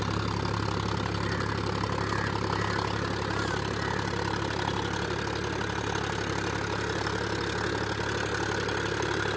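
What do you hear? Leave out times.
Powertrac Euro 50 tractor's diesel engine running steadily at about 1500 rpm in low third gear, pulling a 6-foot rotavator that churns through flooded paddy mud.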